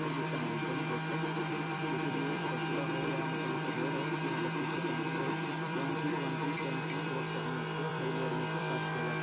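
Belt-driven mortar cube vibration machine running steadily: a constant loud hum with a rattling buzz from the clamped steel mould. It is vibrating fresh cement mortar in the cube mould to compact it and drive out the air bubbles.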